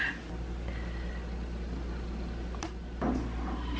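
A person slurping ramen noodles off a fork near the end, over a low steady hum. A single sharp click comes about three seconds in.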